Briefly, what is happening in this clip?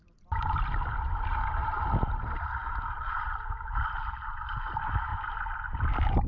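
Muffled underwater gurgling and rumble with a steady hum: a camera microphone submerged in pond water.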